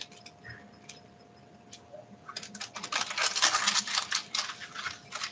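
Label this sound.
laptop keyboard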